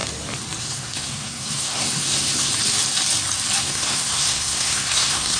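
Chopped onions and ginger-garlic paste sizzling in hot oil in a non-stick pan, stirred with a spatula; the sizzle grows louder about two seconds in.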